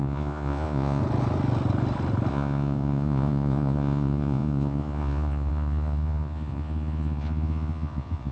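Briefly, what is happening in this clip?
Royal Enfield Himalayan's single-cylinder engine running under way, a low steady exhaust note that eases off and picks up again with the throttle several times.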